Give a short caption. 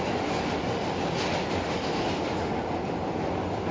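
R160 subway car running at speed, heard from inside the car: a steady loud rumble of wheels on rail and running gear, with occasional faint clacks over the rail joints.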